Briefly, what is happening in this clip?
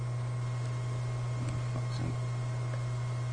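A steady low electrical hum with a few faint higher steady tones runs throughout. Over it come a few faint clicks and crinkles of fingernails picking at the plastic film wrap on a box.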